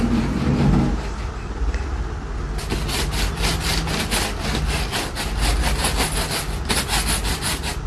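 Wooden candy mould: a slatted wooden press is worked over a grooved wooden board, wood rubbing on wood. From about two and a half seconds in it makes a quick run of scraping strokes that stops near the end, as the ropes of soft sugar candy are pressed into small lollipop pieces.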